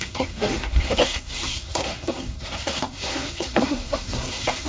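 Flat turning stick scraping and rustling sheets of thin flatbread on a domed metal griddle (saj), in a series of short, irregular scrapes.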